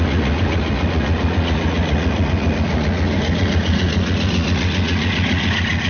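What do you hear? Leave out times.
Norfolk Southern diesel-electric locomotives running close by.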